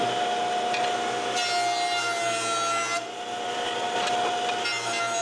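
Woodworking jointer running, its cutterhead giving a steady whine, as a board is pushed across it with push blocks to flatten its face. The knives cutting the wood add a rough rushing noise, strongest from about one and a half to three seconds in and again, more faintly, near the end.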